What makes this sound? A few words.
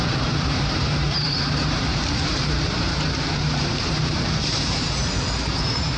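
vehicle engine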